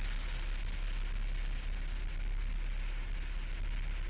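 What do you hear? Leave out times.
Heavy rain hitting a car's roof and windshield, heard from inside the cabin, over a constant deep rumble.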